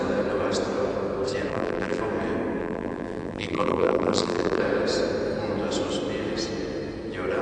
Calle Santo Domingo, Santo Domingo de Silos, Burgos, Spain - Misa de Monesterio de Santo Domingo de Silos, 1
Excerpt from a morning service performed by Gregorian monks at the Monesterio de Santo Domingo de Silos, in the Picos d'Urbión, Spain.
Covarrubias, Castilla y León, España, 17 September 2020